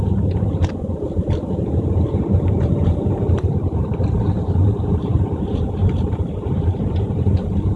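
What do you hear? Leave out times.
Car interior noise while driving: a steady low engine and road rumble.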